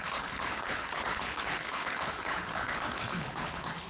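Audience applauding: many people clapping at once in a dense, steady stream of claps.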